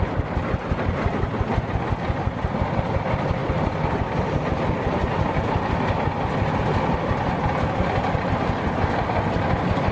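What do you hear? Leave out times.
Steam-powered mill machinery running.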